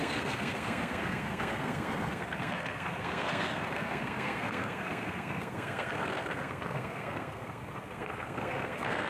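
Motorcycle riding at speed, heard as a steady rush of wind on the microphone over engine and road noise. It gets suddenly louder near the end.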